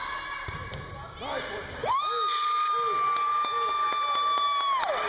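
Spectators cheering and shouting in a gymnasium as a volleyball rally is won. One long, high-pitched cheer is held for about three seconds from about one and a half seconds in, and quick sharp claps come near the end.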